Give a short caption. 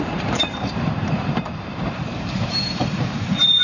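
Narrow-gauge railway coaches and a goods van rolling past and away over jointed track.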